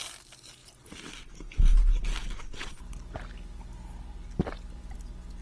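Crunchy bite into fried shrimp batter, then chewing. About one and a half seconds in comes a loud low thump, followed by gulps of cola from a glass about every second and a half.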